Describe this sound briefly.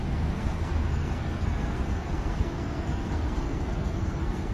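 Steady hum of city road traffic heard from high above a busy intersection: a constant low rumble of many cars and scooters, with no single vehicle standing out.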